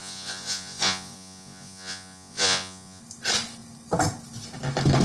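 A dull knife scraping and cutting along the seam of a styrofoam box: a few separate sharp scrapes, then a longer, louder rubbing scrape of the foam about four and a half seconds in.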